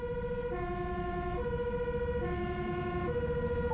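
Fire engine's two-tone siren sounding, alternating between a higher and a lower tone a little less than once a second, heard from inside the cab over the truck's engine running.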